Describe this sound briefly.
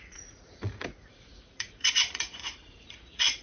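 Light metallic clicking and ticking from a hand rivet-nut pliers as its threaded mandrel and nosepiece are changed and screwed in by hand. The clicks come in quick runs.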